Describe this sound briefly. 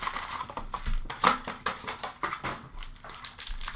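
Packaging of a hobby box of hockey trading cards being torn open by hand.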